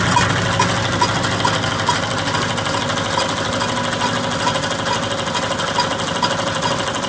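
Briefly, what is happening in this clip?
Toy two-cylinder steam engine running steadily and driving belt-driven tin workshop models.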